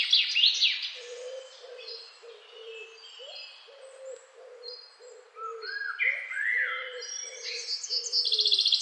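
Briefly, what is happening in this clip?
Forest birds singing.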